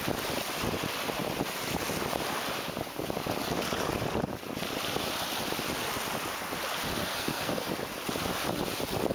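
Wind buffeting the microphone in steady gusts over small sea waves washing onto the beach.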